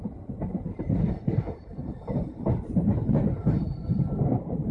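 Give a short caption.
Passenger train coach running on the rails, its wheels rumbling and clattering over rail joints and points.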